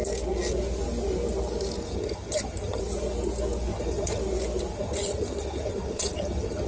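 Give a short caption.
A metal tube of tomato paste being squeezed and folded down by hand over a pot: scattered soft clicks and crinkles.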